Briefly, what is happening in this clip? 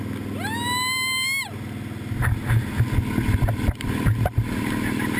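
Correct Craft Martinique ski boat's inboard engine running steadily at towing speed, over the rush of the churning wake. Irregular low thumps of wind buffet the microphone.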